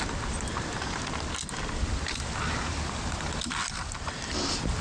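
Scattered sharp clicks and clinks of metal climbing gear, a few of them loud, over a steady low rumble.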